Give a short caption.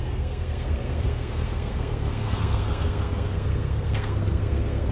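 Steady, gusting low rumble of wind buffeting the microphone on an open beach, with a couple of faint clicks of a knife cutting into watermelon.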